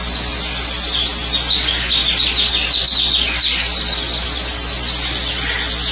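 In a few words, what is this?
songbird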